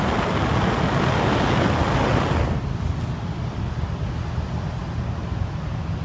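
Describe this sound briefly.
Crumpled paper pages burning, with a steady low wind rumble on the microphone.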